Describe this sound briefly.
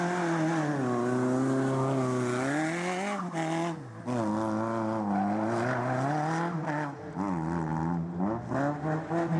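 A hatchback's petrol engine revving hard, its pitch swinging up and down again and again as the car is thrown through a tight slalom course, with tyres squealing and skidding on the tarmac. The sound dips briefly a few times as the driver lifts off or changes gear.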